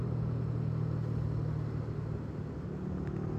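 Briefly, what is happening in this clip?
Yamaha R15 V3's 155 cc single-cylinder engine running steadily at highway cruising speed.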